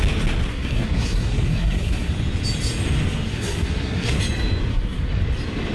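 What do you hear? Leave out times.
Double-stack container freight train rolling steadily past, its railcars rumbling and the wheels clacking over the rail joints, with a few sharper clacks now and then.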